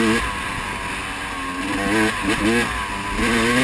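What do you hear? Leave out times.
Enduro dirt-bike engine ridden hard on a rough trail, revving up and falling back over and over as the rider accelerates, shifts and backs off.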